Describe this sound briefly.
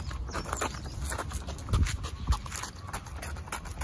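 Footsteps on asphalt: a Cavalier King Charles Spaniel's booted paws pattering along with a walker's steps, making many small irregular clicks and scuffs. A steady low rumble lies underneath.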